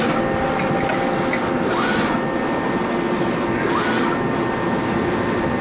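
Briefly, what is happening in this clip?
Mimaki UJF-6042 UV flatbed printer printing.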